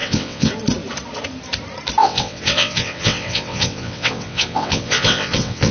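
A pestle pounding roasted dry fish and onion on a stone grinding slab: a run of quick, irregular knocks, about three or four a second.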